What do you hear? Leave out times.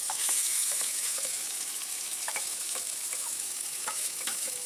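Ground green pea paste sizzling loudly as it hits hot oil in a metal kadai, with scattered clinks and scrapes of a steel bowl and spatula against the pan.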